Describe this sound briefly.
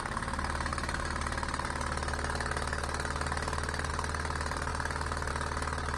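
Freefall lifeboat's diesel engine running under test with heavy blowby.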